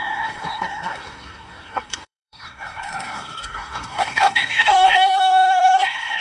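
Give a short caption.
Chickens clucking and calling as they peck at azolla offered through wire mesh.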